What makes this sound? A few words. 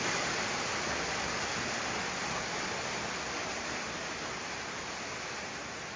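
waterfall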